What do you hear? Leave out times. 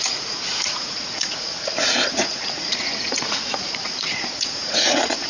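A steady high insect chirring, with scattered sharp clicks and taps of bamboo being handled, and a few brief rustles.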